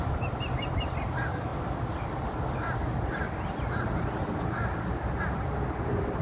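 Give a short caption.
Crows cawing.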